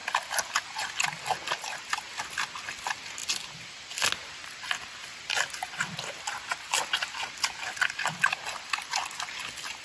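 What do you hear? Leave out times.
Giant panda chewing pumpkin close up: an irregular run of chewing and smacking clicks.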